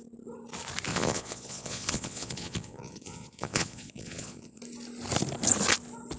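Chili pepper leaves rustling and crackling as they brush against the phone while it is pushed through the plants, in irregular bursts, loudest about five and a half seconds in.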